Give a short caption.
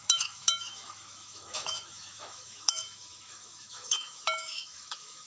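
Metal spoon clinking and scraping against a plate in scattered, irregular clicks as the last rice is scooped up.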